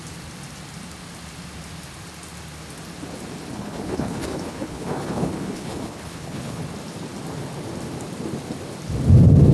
Roof Top Art, Design and Media Building NTU - ADM monsoon Thunder and Rain
Monsoon thunder and rain recorded on the grass roof of the ADM building, NTU Singapore Stereo MS.